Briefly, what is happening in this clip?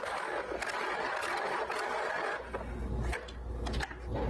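Plastic toy police car handled and turned over by hand: many plastic clicks, knocks and scrapes.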